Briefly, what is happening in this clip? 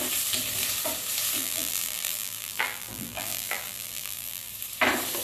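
Onions frying and sizzling in a pot while a wooden spatula stirs them, knocking and scraping against the pot.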